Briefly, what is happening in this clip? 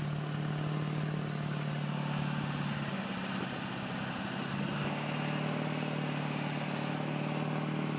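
LB7 Duramax 6.6-litre V8 turbo-diesel running under load as the truck plows snow, with the rush and crackle of snow spilling off the plow blade.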